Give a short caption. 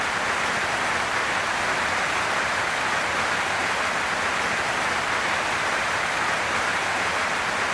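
Steady rain falling, a dense, even hiss that holds unchanged throughout.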